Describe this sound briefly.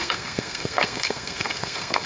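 Young campfire of yellow pine kindling crackling, with irregular sharp snaps and pops over a low hiss of burning, and the odd knock and rustle of split kindling being laid on.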